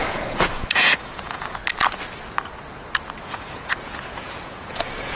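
A brief rasping scrape about a second in, then two sharp clicks in quick succession, the second loud, followed by a few faint ticks, over a faint steady high-pitched background.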